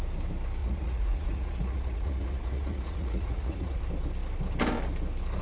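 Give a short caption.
MAN F2000 truck's six-cylinder diesel engine idling steadily, heard from inside the cab.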